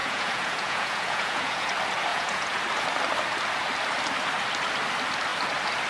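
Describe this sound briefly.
Light rain falling, a steady even hiss with scattered sharp ticks of individual drops.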